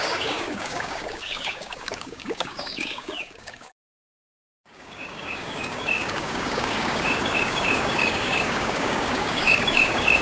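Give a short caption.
Ocean surf washing onto a beach in one slow swell that fades out. After a brief silence, birds chirp over gently lapping lake water. After another brief silence, a small waterfall pours steadily while a bird repeats a short high trill.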